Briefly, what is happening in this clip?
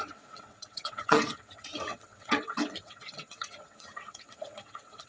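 A ladle stirring boiling rice and bottle-gourd leaves in their cooking water in an open aluminium pressure cooker: liquid sloshing, with a few scattered knocks of the ladle against the pot.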